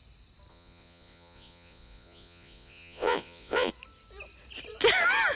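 Insects chirring in a steady, high-pitched drone. About three seconds in come two short, loud calls, and near the end a longer, louder wavering call.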